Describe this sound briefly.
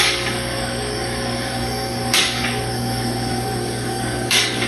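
Rotary two-post hydraulic car lift rising, its electric pump motor running with a steady hum.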